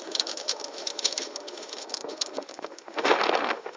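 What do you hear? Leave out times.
Tin snips cutting thin sheet metal, a crackling snip-by-snip cutting sound.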